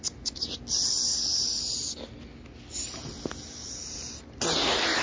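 A few sharp clicks, then three bursts of hissing, the last and loudest about four and a half seconds in.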